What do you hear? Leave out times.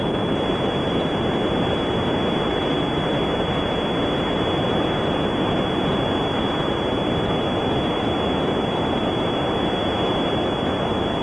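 Steady hiss with a thin high whine over it, unchanging throughout, from an old film or tape transfer rather than any sound of the scene.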